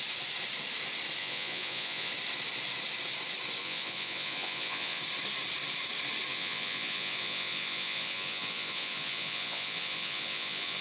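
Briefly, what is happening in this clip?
Small brass model horizontal steam engine running on compressed air: a steady hiss made of rapid, evenly spaced exhaust beats.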